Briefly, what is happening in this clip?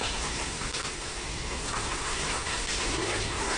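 Soft rustling and scattered small clicks and taps of hands pressing an intercom speaker into the padded ear cavity of a motorcycle helmet's liner.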